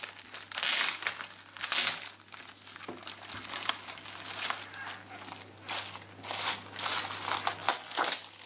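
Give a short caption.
Thin plastic packaging of a cross-stitch kit crinkling in irregular rustles as it is handled and pulled off the kit.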